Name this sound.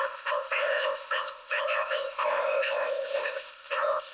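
beagle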